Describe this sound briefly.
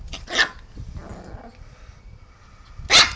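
Small Yorkshire terrier barking in short, sharp single barks.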